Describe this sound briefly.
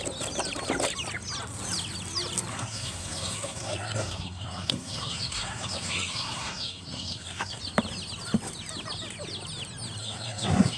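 A flock of chicks cheeping without a break, many short high falling peeps, with a few sharp knocks from the feed being handled.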